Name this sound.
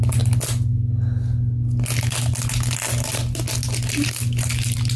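plastic wrapper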